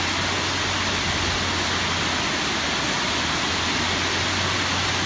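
Muradiye Waterfall's many streams pouring over a rock ledge into a pool, a loud, steady rush of water. About five seconds in it turns abruptly duller, as its higher part drops away.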